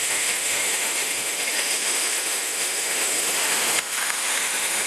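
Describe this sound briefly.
A group of Hexbug Bobble Bots, small vibration-motor toy robots, buzzing and rattling steadily as they skitter over a hard floor.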